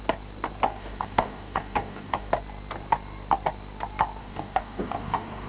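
Horse's hooves clip-clopping on an asphalt road at a walk: an even stream of sharp clicks, about four or five a second, that stops about five seconds in.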